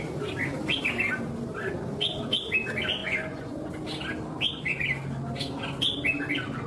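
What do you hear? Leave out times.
Caged red-whiskered bulbul singing in bursts of quick, high chirping notes, with short gaps between phrases.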